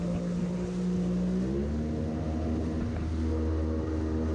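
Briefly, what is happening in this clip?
Outboard jet boat engine running hard as the boat drives upriver.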